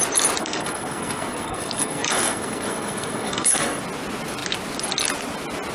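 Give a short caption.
Footsteps in soft toe shoes walking along a riveted steel railroad-bridge girder.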